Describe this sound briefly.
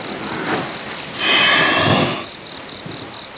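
Crickets chirping faintly in a steady, evenly pulsing rhythm.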